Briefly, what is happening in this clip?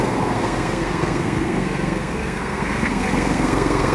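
Steady low rumbling background noise with a faint constant low hum, without distinct events.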